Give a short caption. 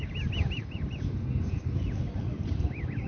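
Canada goose goslings peeping: many short, high chirps coming in quick runs, with a few softer, lower calls among them over a low rumble.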